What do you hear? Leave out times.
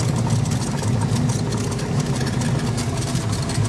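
A Cessna's single piston engine and propeller running steadily as the plane rolls on the ground after landing, heard inside the cockpit as a loud, even drone with rushing noise over it.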